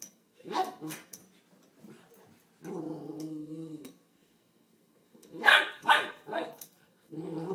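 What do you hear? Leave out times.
Golden retriever puppy barking in short, high yappy barks, some in quick pairs.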